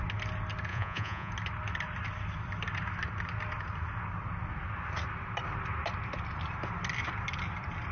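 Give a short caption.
Wind buffeting the microphone as a steady low rumble.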